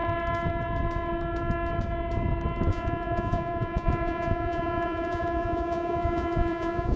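Train horn sounding one long, steady, single-pitched blast of about eight seconds that stops near the end, over the rumble and rhythmic clickety-clack of the moving train's wheels on the rails.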